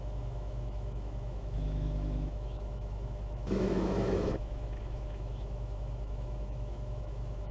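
Steady low hum and rumble of live-stream audio from the loading camera feeds, with a burst of noise lasting just under a second about three and a half seconds in, as the feeds start playing.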